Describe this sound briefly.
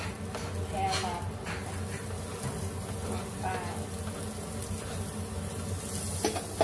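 Spatula scraping diced carrot and Chinese sausage into a nonstick frying pan and stirring them as they sizzle in hot oil, over a steady low hum.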